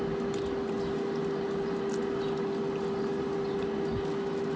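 A steady hum at one pitch, unchanging throughout, with a few faint clicks.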